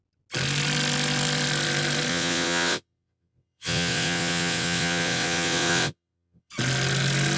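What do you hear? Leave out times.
Brushed 12-volt Hyper Tough impact driver hammering long decking screws into wood. It runs in four stretches, each cut off by sudden silence, and is slow-going.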